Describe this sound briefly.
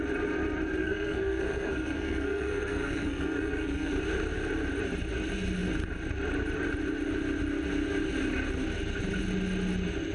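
Cross-country rally car's engine running hard on a dirt track, its pitch rising and falling as it revs up and drops back through gear changes.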